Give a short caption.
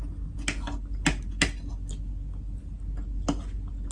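Close-up mouth sounds of chewing soft chocolate Swiss roll cake: wet smacks and small clicks spread through.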